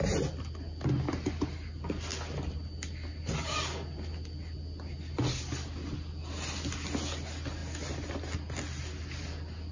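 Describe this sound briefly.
Cardboard boxes being handled: scraping and rustling in irregular bursts, with a few sharp knocks.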